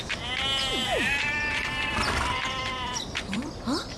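A horse whinnying: one long call lasting about three seconds.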